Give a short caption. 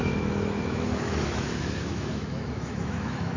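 Road traffic passing close by: cars and a motorcycle driving past with engine and tyre noise that builds gradually.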